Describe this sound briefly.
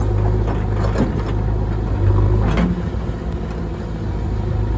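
JCB 3DX backhoe loader's diesel engine running steadily while the backhoe arm digs and swings soil.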